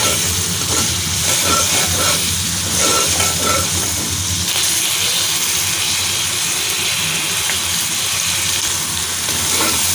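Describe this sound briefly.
Spice paste frying in hot oil in a karahi, sizzling steadily while a metal spatula stirs and scrapes the pan.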